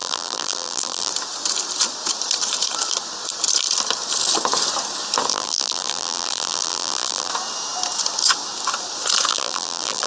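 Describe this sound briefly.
Greenfinches pecking at a mesh bag of peanuts and working at seed on wooden perches.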